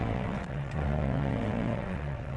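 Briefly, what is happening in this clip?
Can-Am Maverick Trail 1000's V-twin engine revving up and dropping back in repeated surges as the side-by-side drives through mud.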